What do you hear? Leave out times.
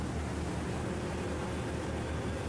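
River sightseeing boat's engine running steadily under way, a low drone with an even rushing hiss over it.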